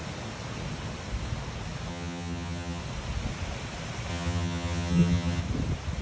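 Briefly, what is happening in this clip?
Heavy rain pouring steadily in a windy thunderstorm.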